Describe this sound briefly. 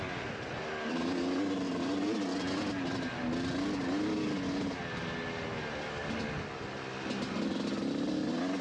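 Suzuki RM250 two-stroke motocross engine being ridden hard, its revs climbing and dropping again and again as the throttle is worked.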